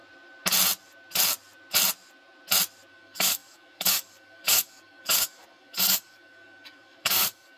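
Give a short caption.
Welder laying a rapid string of short tack welds into car-body sheet metal.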